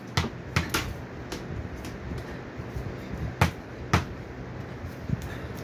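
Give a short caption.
A basketball being dribbled on the floor.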